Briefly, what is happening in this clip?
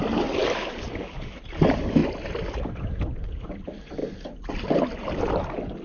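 Canoe paddling: a wooden paddle dipping and pulling through lake water.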